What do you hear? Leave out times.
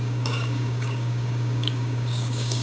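Metal chopsticks clicking lightly against a ceramic bowl a few times.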